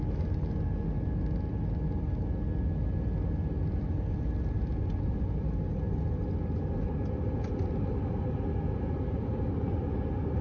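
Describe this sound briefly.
Airbus A319-132 jet engines (IAE V2500 turbofans) at takeoff thrust, heard inside the cabin from a seat over the wing.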